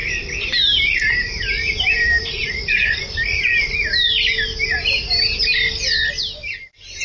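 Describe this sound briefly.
Dawn chorus.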